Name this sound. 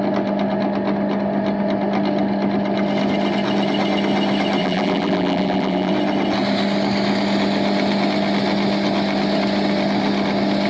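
drill press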